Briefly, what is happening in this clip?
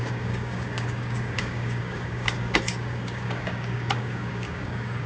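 Small screwdriver turning screws back into the plastic underside of an HP ProBook 6550B laptop: scattered light clicks and ticks, about eight in all, over a steady low hum.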